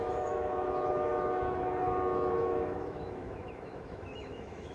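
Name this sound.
train horn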